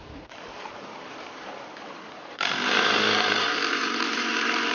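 Cordless drill/driver running at a steady pitch for about two and a half seconds, driving a screw into a wooden deck board. It starts suddenly about halfway through and cuts off abruptly.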